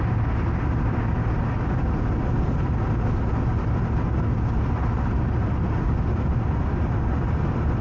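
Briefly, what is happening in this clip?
A car driving on a highway: steady engine and road noise with a constant low hum.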